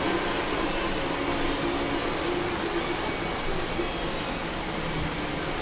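Steady whirring hum of running machinery, even throughout with a faint low drone.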